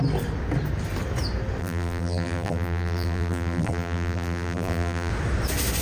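Potato slices being set down one by one in an aluminium roasting pan, a string of light taps and clicks, with a few faint bird chirps behind. From about six seconds in, a pepper grinder grinds over the pan with a fast, gritty crackle.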